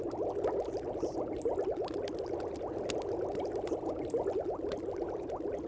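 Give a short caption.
Steady, dense bubbling like boiling water, without a break.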